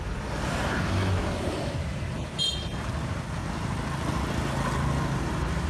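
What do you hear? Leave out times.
Street traffic: a steady rumble of motor vehicles.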